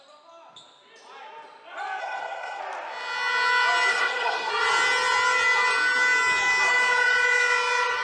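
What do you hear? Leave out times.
Basketball game sound in a large sports hall: the ball bouncing and play going on, with voices.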